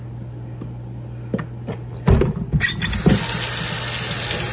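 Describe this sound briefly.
Kitchen tap running, with hands being washed under the stream.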